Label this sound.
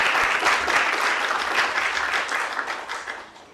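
audience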